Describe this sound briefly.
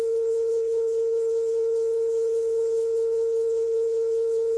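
TV station's steady test tone that accompanies the color bars after sign-off.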